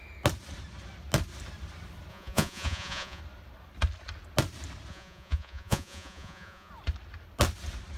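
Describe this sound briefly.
Aerial fireworks shells bursting overhead in quick succession.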